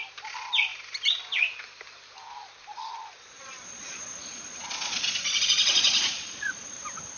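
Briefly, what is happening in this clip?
Tropical rainforest soundscape: many different birds calling and chirping over a steady high-pitched insect drone.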